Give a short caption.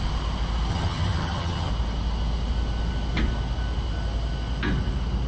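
Diesel freight train sound.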